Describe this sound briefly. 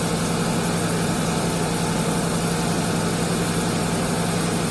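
Wood-Mizer LT35 bandsaw sawmill's engine running steadily.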